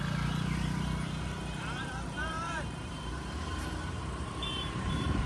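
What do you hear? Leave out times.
Busy town-centre traffic heard from a moving scooter: a steady low rumble of engines and road.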